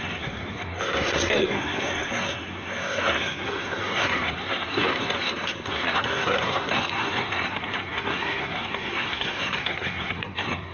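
Rustling, crackling and scattered knocks of handling aboard a small sailboat, with one louder knock about one and a half seconds in.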